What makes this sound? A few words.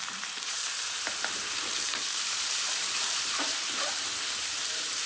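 frying food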